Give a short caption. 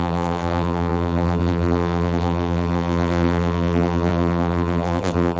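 Motorcycle being ridden: a steady, dense rumble of engine and wind noise, with no pitch changes.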